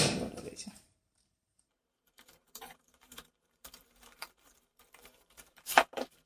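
An Amazon Echo Plus cardboard box being opened: a cut with scissors lasting about a second near the start, then light rustling, scraping and clicking of cardboard as the lid is lifted, the sharpest scrape about six seconds in.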